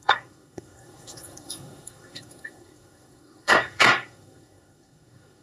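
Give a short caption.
Wooden spoon working in a pot of pumpkin soup: soaked barley is scraped from a glass jar into the broth and stirred.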